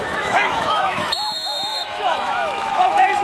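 Football crowd in the stands: many voices shouting and cheering at once, with a long drawn-out yell near the end. A brief high-pitched steady tone sounds just under halfway through.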